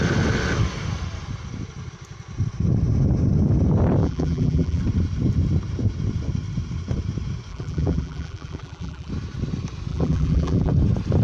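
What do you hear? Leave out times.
Hero Maestro Edge scooter's small single-cylinder four-stroke engine running and revved up and down in surges while it is being repaired after dying and refusing to start.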